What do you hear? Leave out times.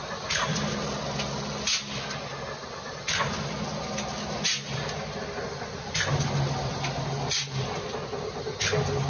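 90-ton V&O open-back inclinable mechanical punch press running.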